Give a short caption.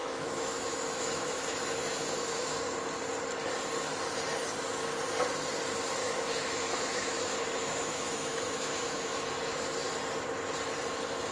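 Grated carrot halwa frying in ghee in a nonstick pan, a steady sizzle as it is stirred and scraped with a wooden spatula.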